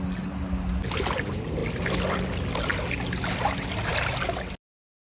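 Small waves lapping and washing onto a sandy shore, a steady watery wash with a low rumble under it. It cuts off suddenly near the end.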